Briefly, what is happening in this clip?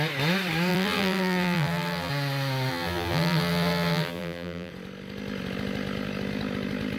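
Stihl MS 500i two-stroke chainsaw revving and cutting into a thick box elder trunk. The engine pitch sags and recovers again and again as the chain bites into the wood.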